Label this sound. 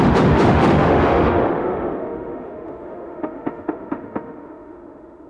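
autocannon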